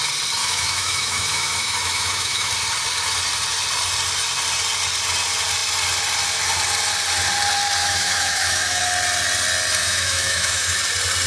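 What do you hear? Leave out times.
DCSENG orbital pipe cutting machine running.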